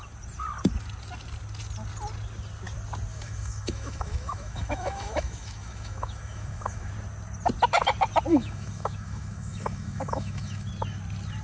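Chickens clucking softly as they feed, with a burst of about half a dozen loud, rapid clucks a little past the middle.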